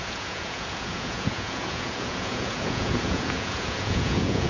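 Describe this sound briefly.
Severe thunderstorm line arriving: rain and gusting storm wind make a steady hiss over an uneven low rumble.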